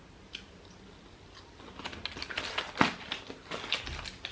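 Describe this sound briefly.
Aluminium foil crinkling as a foil wrapping is peeled open and lifted off.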